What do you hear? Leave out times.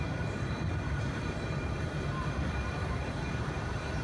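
Small steam switcher locomotive and its passenger car turning slowly on a turntable: a steady low rumble with a faint hiss and thin, steady whining tones above it.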